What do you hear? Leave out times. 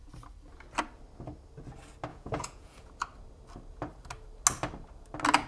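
Hands fitting the plastic carburetor and intake parts back onto a Husqvarna 550 XP chainsaw: scattered small clicks, taps and scrapes of plastic parts, with a few louder knocks spread through.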